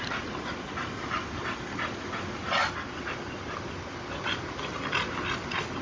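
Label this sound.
dog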